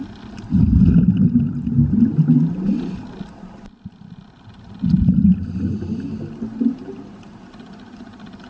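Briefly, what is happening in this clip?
A scuba diver's exhaled air bubbling out of the regulator, heard underwater through the camera housing.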